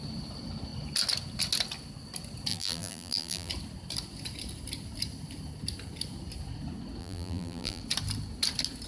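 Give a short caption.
Light clicking and jangling rattles as a cat plays with a teaser toy: a run of fine quick clicks.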